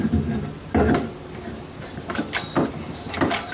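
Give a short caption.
Irregular clicks and knocks of metal parts being handled on a small lawnmower engine as the flywheel and keyway are worked on and off the crankshaft.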